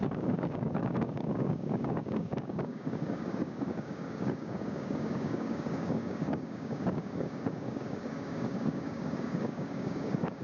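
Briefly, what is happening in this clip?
Motorboat running steadily at towing speed behind a Yamaha outboard, with the rush of its wake and heavy wind buffeting the microphone.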